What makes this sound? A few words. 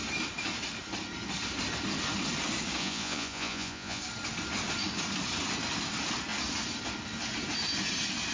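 freight train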